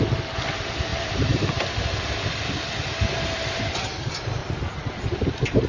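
Lamborghini Gallardo Super Trofeo Stradale's V10 engine running steadily at low revs as the car creeps forward at walking pace, with no revving.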